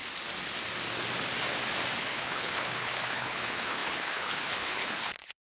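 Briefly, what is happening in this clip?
Heavy rain pouring steadily onto grass and pavement, heard as a dense, constant hiss.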